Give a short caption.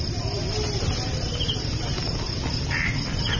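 A chicken roosting in a tree clucking faintly in short, scattered notes, over a steady high drone of insects.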